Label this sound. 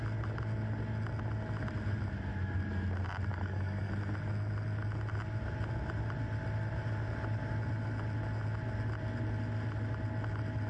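motorcycle engine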